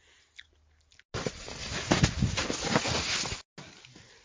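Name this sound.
footsteps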